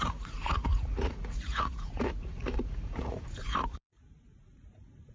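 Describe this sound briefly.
Close-up crunching of hard ice cubes being bitten and chewed: a rapid, uneven run of sharp cracks and crunches.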